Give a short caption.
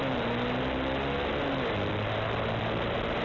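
Kymco Quannon 125 motorcycle engine running under way, buried in heavy wind and road rush on a bike-mounted camera's microphone.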